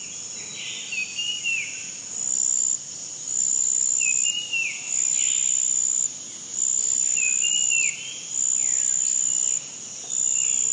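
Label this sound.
bird and insects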